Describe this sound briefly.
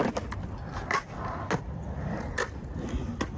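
Skateboard wheels rolling over concrete with a rumble, broken by a string of sharp clacks of the board's tail and deck striking the ground as tricks are popped and landed.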